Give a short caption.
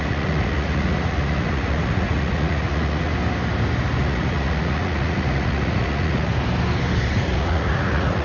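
CSX freight train running past at speed.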